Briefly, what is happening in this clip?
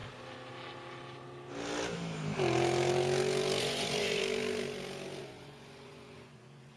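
High-performance sports car engines on a racetrack, revving hard as the cars pass, with the revs climbing and dropping at gear changes.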